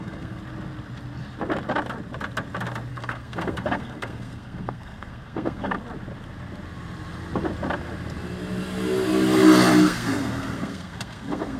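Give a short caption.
Car driving slowly on a wet road in the rain, heard from inside the cabin: a steady engine and tyre noise with irregular short knocks and bumps.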